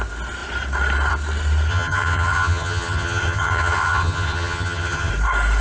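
Coloured pencil scratching on paper as it traces a spiral, in soft repeated strokes about once a second, over a low rumble.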